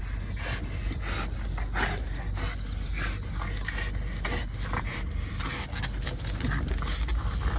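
American bulldog tugging and jumping at a rag held overhead, breathing hard, its paws scrabbling on dirt and stone in irregular scrapes.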